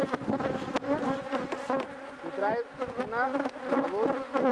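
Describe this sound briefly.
Honeybees buzzing in large numbers around an opened hive: a dense, continuous hum made of many overlapping buzzes that waver up and down in pitch as the bees fly close past.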